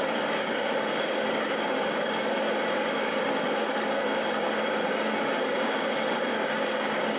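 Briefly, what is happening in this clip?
Air Tractor agricultural plane's Pratt & Whitney PT6A turboprop idling on the ground with the propeller turning: a steady whine and hum that holds the same pitch throughout.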